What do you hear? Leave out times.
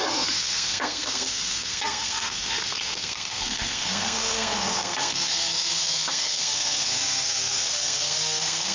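Seasoned gafftopsail catfish fillets sizzling in olive oil on a hot Blackstone flat-top griddle.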